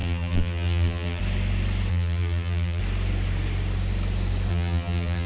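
Motorboat engine running steadily with a low drone, under a rush of wind and water.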